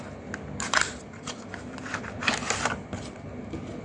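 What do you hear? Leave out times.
A paperboard carton being handled and a plastic pump bottle of baby lotion slid out of it.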